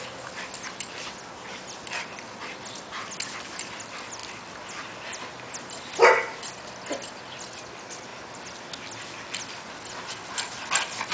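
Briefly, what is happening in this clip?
A bullmastiff and a mastiff playing rough.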